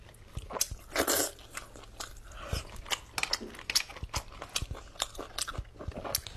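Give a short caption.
A person biting and chewing a tomahawk steak, with many irregular short wet clicks and crunches of eating throughout.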